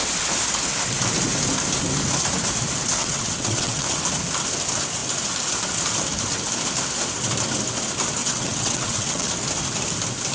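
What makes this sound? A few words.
thunderstorm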